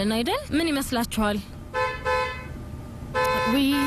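Speech, then a steady pitched tone like a horn or buzzer sounds twice: first for about half a second, then again about a second later for over a second, with a voice over its start.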